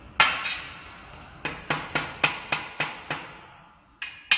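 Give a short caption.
Metal strikes on the steel tube stacking frame, ringing: one hard knock.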